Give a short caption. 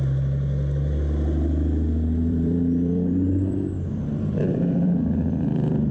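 Diesel semi-truck engines running as tractor-trailers roll by, the engine note rising and falling.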